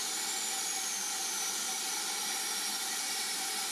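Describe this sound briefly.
BR Standard Class 4 2-6-4 tank locomotive moving off slowly, with a steady loud hiss of steam from its open cylinder drain cocks.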